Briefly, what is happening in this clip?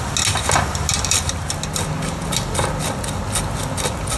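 A metal spoon stirring and scraping inside a wire-mesh strainer in a steel cooking pot, with frequent irregular clinks of metal on metal.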